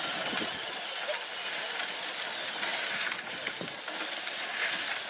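Battery-powered Power Wheels ride-on toy cars whirring and knocking into one another, over a steady hubbub of onlookers.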